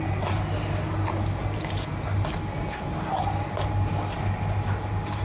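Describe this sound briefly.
Metal spoon stirring mostly dry gram flour with spices and a little water in a stainless steel bowl: irregular soft scraping and clicking of the spoon against the bowl.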